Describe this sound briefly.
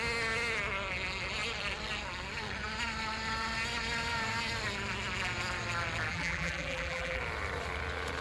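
K&B 3.5 two-stroke glow engine of a radio-controlled F1 tunnel-hull model boat running flat out on a carburettor-tuning run, a high-pitched buzzing whine that wavers up and down in pitch as the boat moves across the water.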